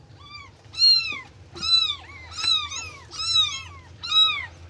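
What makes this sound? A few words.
kitten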